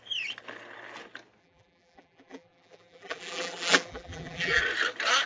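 Mattel See 'n Say Farmer Says toy having its lever pulled about three and a half seconds in: a low thud, then a clattering, clicking run from the plastic mechanism as the pointer spins. Before that, only a few faint clicks and handling sounds.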